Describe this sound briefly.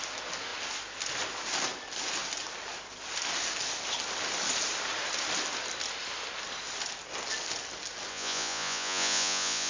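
Plastic sheeting rustling and crinkling as it is handled and moved, a steady crackling hiss made of many small crackles.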